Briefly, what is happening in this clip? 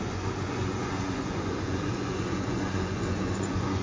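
A steady low mechanical drone with a constant hum, like an engine or machinery running without change.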